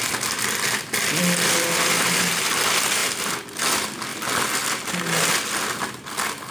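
Plastic bag crinkling and rustling unevenly as it is handled.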